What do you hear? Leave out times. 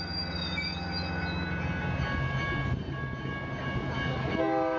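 Diesel locomotive air horns sounding over engine rumble.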